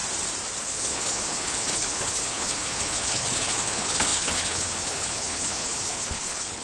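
Heavy monsoon rain falling steadily, a dense even hiss that fades out near the end.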